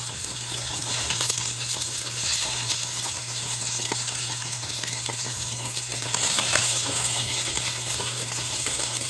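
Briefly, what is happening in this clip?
A battered piece of catfish deep-frying in a small pan of hot oil, sizzling and crackling steadily. A steady low hum runs underneath.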